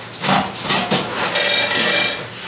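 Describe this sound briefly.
Wooden rolling pin rolling out flour-dusted methi paratha dough on a round wooden board, with irregular rubbing and scattered clicks.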